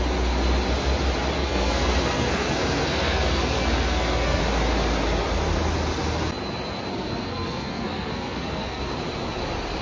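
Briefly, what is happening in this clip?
City bus engines in a bus interchange.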